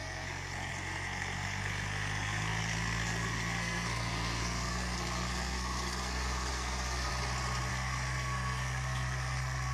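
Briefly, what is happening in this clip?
Yanmar EF454T tractor's diesel engine running steadily while pulling a disc plough through the soil. It grows louder as the tractor passes close.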